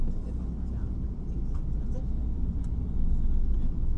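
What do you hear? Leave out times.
Low rumble of a city bus driving, heard from inside.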